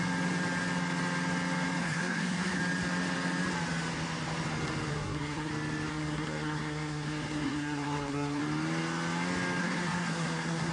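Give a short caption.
Snowmobile engine running under way at trail speed.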